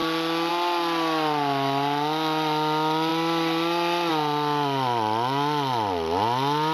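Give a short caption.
Stihl 026 chainsaw with a home-modified, opened-up muffler cutting hard crotch wood at full throttle. The engine pitch dips hard several times under load, typical of a chain that may be a little dull.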